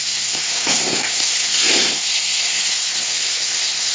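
Steady high hiss of background noise, with two faint soft sounds about one and two seconds in.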